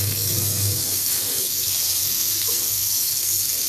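Margarine sizzling as it melts in a hot wok: a steady hiss.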